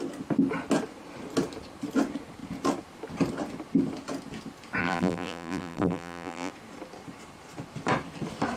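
Steel awl of a Victorinox Trailmaster pocket knife being twisted and pushed through a thin wooden stick to bore a hole: irregular clicks, creaks and short scrapes of metal reaming wood, a few of them louder.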